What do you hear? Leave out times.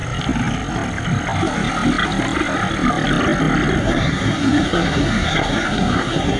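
Scuba regulator breathing underwater.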